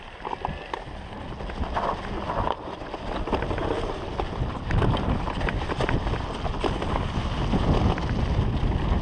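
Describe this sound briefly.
Mountain bike riding fast down a leaf-strewn dirt forest trail: wind rushing over the microphone, with the tyres crunching over leaves and dirt and the bike rattling over bumps.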